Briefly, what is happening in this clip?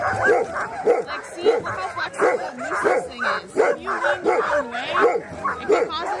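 A chorus of many sled dogs barking and yipping together, overlapping calls that rise and fall without a pause.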